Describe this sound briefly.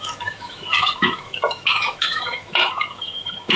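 Wooden spoon stirring wet minced meat and peas in a metal pressure cooker.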